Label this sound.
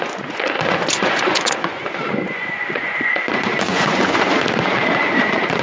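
fireworks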